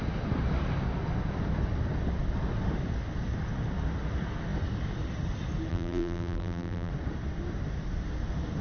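Steady rush of wind and road noise on the microphone of a moving bicycle, with the general noise of road traffic around it.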